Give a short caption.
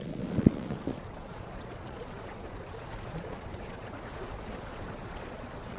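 Underwater river recording.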